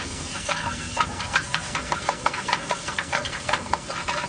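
Metal spatula scraping and clacking against a wok-style pan as an egg mixture is stirred and chopped over a gas flame, in quick strokes about four or five a second over the sizzle of the frying eggs.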